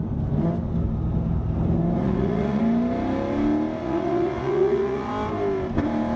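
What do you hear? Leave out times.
C7 Corvette's 6.2-litre LT1 V8 with a loud exhaust, heard from inside the cabin, pulling hard through the gears of its manual gearbox.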